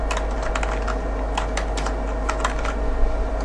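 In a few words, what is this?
keyboard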